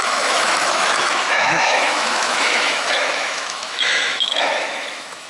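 Road bicycles going past, with faint freewheel ticking from coasting wheels over a rush of air and tyre noise. A short pitched sound comes about one and a half seconds in.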